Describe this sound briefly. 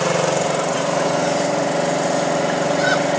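Air compressor running steadily to feed a paint spray gun.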